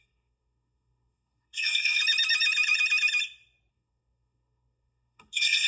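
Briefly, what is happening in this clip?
Moluccan cockatoo imitating a ringing telephone.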